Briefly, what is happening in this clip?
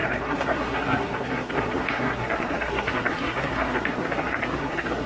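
A knife sawing lengthwise through a crusty Italian loaf, the crust crackling in a dense run of small ticks, over the steady bubbling of a pot of spaghetti at the boil.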